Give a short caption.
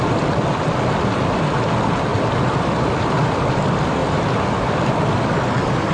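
Mountain stream rushing over rocks, a loud, steady roar of running water close to the microphone.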